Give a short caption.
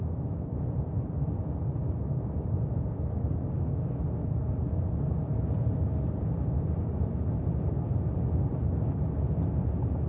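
Audi Q8 50 TDI's 3.0 V6 diesel pulling at full throttle, heard from inside the cabin: engine pitch climbs and drops back with each upshift of the eight-speed automatic. Road and wind noise grow louder as speed builds.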